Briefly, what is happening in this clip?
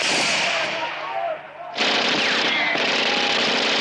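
Sustained automatic gunfire from rifles and machine guns in a firefight, dense and continuous.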